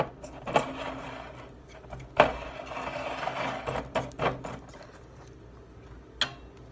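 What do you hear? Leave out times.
Wire whisk clinking and scraping against a stainless steel bowl as powdered sugar and lemon juice are stirred into a thick icing paste. The strokes come irregularly.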